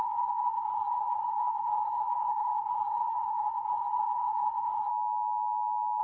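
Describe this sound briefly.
Emergency Alert System data tones: three short SAME end-of-message bursts.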